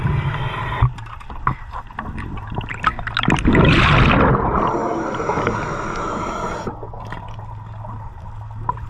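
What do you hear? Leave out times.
A scuba diver breathing underwater through a regulator.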